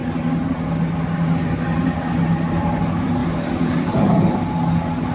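Screw oil press running with a steady mechanical hum, a low drone with even overtones, and a brief louder noise about three and a half seconds in.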